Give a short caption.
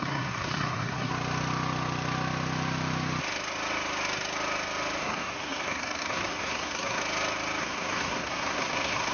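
Small engine of a Scorpion 900 compact 4x4 mini backhoe running steadily while the machine digs a trench.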